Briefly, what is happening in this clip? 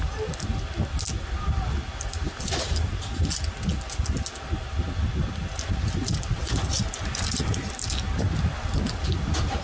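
Scattered sharp clicks and taps as hands peel stick-on plastic letters from a clear plastic backing sheet and press them onto a car hood. A low steady rumble runs underneath.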